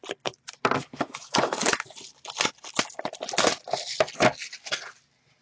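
Hands handling and opening a cardboard hockey card hobby box: a quick run of rustling, scraping and clicking that stops about four and a half seconds in.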